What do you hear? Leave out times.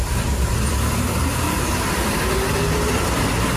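An old open-window city bus's engine rumbling loudly.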